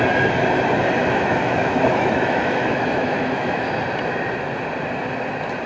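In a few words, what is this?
freight train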